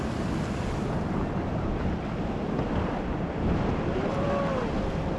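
Whitewater rapids rushing and churning around an inflatable raft, a loud, steady roar of water with wind buffeting the camera microphone.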